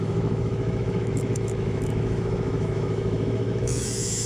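Boat's outboard motor running steadily at trolling speed. A high buzzing hiss joins in near the end.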